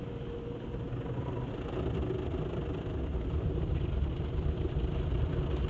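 Automatic car wash heard from inside the car's cabin: a steady low rumble of the wash machinery and water and foam being sprayed over the car, gradually growing louder.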